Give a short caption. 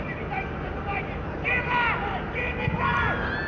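Footballers shouting and calling to each other on the pitch during a match, over outdoor ambience.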